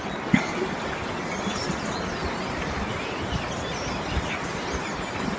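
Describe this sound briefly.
Outdoor ambience.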